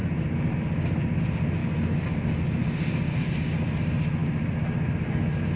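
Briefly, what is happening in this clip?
Steady low rumble and hum of a moving CrossCountry diesel passenger train, heard from inside the carriage.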